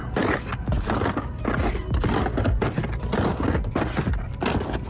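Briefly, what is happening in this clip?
Blister-packed Hot Wheels cars clacking and rustling as a hand flips through them in a cardboard display.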